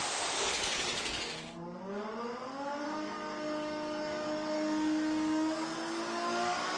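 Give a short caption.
Turbocharged 2JZ inline-six on an engine dyno.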